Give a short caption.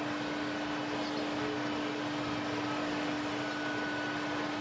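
Steady drone of workshop suction equipment running, with one low hum held throughout.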